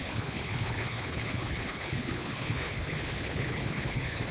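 Steady outdoor street ambience: an even hiss over a low, fluctuating rumble, with no distinct events.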